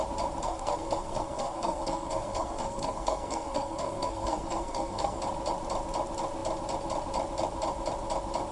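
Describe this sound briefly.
Compact electric sewing machine running continuously, stitching a seam at a fast, even rhythm without a pause.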